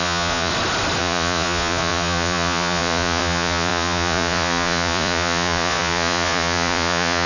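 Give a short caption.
Shockwave RC jet's model turbine engine running at high power through its takeoff run and climb, heard from a camera mounted on the plane: a high whine over a loud, steady rush of air, the whine dipping and rising in pitch several times with the throttle.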